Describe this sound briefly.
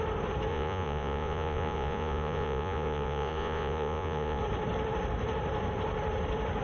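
A vehicle engine running steadily at one unchanging pitch over a low rumble.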